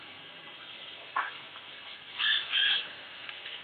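A hamster squeaking while being bathed: a short rising squeak, then two more high squeaks about a second later.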